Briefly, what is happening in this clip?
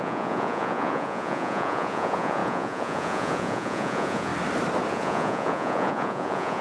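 Lockheed C-5 Galaxy's four turbofan engines at takeoff thrust: a steady, even rushing noise as the aircraft lifts off and climbs away.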